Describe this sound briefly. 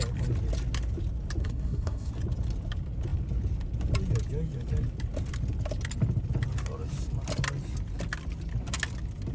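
Car driving slowly over a rough, rocky dirt road, heard from inside the cabin: a steady low rumble of engine and tyres.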